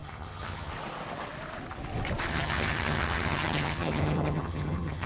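Wind buffeting the microphone while a Sur-Ron electric dirt bike is ridden, getting louder about two seconds in. The electric motor's whine rises and falls faintly underneath, most audible near the start and the end.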